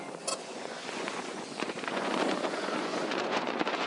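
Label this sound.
road traffic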